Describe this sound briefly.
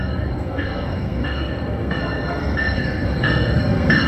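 Metrolink train led by an F59PHR diesel locomotive approaching and passing, its rumble growing steadily louder.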